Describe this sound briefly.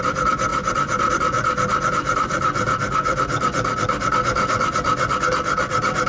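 Hand file rasping on the steel pan of a foothold trap in fast, even strokes, with the metal ringing a steady note. This is the notch being filed square to night-latch the trap.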